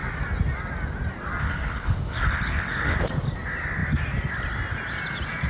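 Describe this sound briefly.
A golf club strikes a ball off the tee.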